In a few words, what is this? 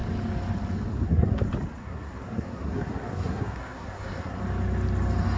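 skid steer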